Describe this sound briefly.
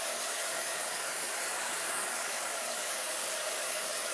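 Hand-held hair dryer running steadily, blowing air over freshly worked craft paint and glue to dry it.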